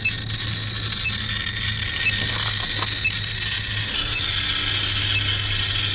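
GQ GMC-320 Plus Geiger counter giving a rapid, dense crackle of clicks that grows denser and louder as it is held against a cat treated with radioactive iodine (I-131). The count climbs past 40,000 counts per minute, a very high radiation reading.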